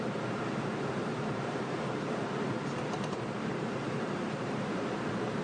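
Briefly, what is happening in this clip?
Steady loud roar of restaurant kitchen ventilation fans, with a few faint clicks of a cleaver on a wooden cutting board.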